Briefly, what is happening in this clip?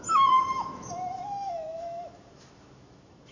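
A dog whining and yelping in many high-pitched, sliding cries.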